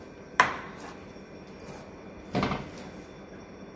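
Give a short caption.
Dishes handled on a kitchen counter, a steel plate and a bowl.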